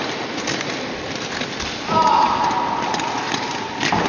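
Roller-ski wheels rolling and scraping on a hard rink floor, with scattered clicks and knocks of the skis. About two seconds in, a steady high tone starts and holds for about two seconds, then stops.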